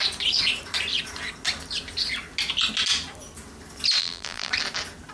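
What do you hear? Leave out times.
Pet budgerigars warbling and chattering: a near-continuous run of quick chirps, squeaks and clicks, with a couple of short pauses.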